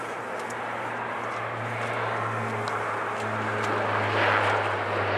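Boeing 777-300ER's GE90 turbofan engines running at taxi power: a steady jet rumble with a low hum, growing louder over the last couple of seconds.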